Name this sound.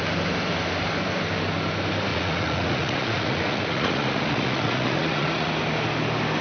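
motor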